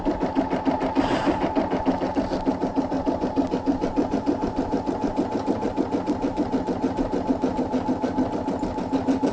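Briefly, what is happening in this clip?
Brother SE600 embroidery machine stitching steadily: a motor hum with the needle's fast, even strokes.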